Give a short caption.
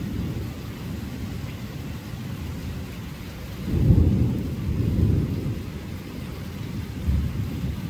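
Heavy torrential rain pouring down as a steady hiss, with low rumbles that swell and fade several times.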